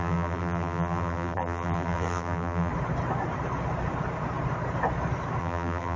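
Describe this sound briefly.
Steady engine and tyre noise heard inside a vehicle cab driving on a rain-soaked road, with rain on the windscreen.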